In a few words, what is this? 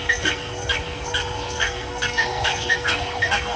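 goose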